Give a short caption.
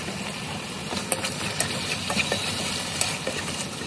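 Chicken pieces sizzling in a nonstick frying pan as sauce is added and they are tossed with tongs to coat, with irregular clicks of the tongs against the pan.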